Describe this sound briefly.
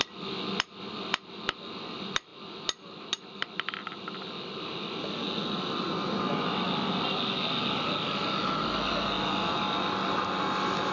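Hand hammer striking a hoe blade on an anvil.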